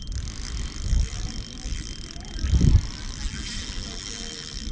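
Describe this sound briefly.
Spinning reel's loose drag clicking in a fast ratchet as a hooked squid pulls line off the spool, with low thumps on the microphone.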